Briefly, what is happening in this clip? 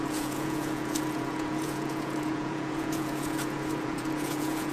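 Steady electric hum of kitchen appliances with a few held tones.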